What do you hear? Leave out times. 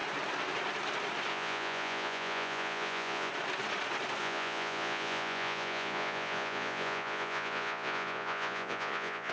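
Loose coal pouring off a delivery truck's conveyor and rattling down a sheet-metal chute, a steady dense clatter.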